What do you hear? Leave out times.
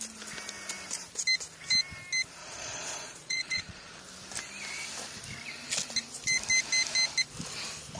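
Metal detector beeping in short runs of quick, same-pitched pulses, several times over, as it signals a shallow metal target in the hole. Underneath are faint scrapes and knocks of a hand digger working dry, clumpy soil.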